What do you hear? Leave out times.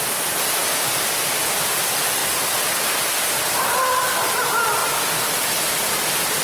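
Underground waterfall in a storm-drain collector: a loud, steady rush of falling water.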